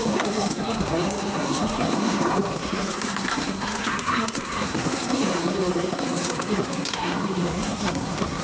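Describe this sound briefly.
Tamiya CC-01 RC crawler truck with a 55-turn brushed motor driving over dirt and dry brush: the motor and gear drive whirring with tyres and branches crunching.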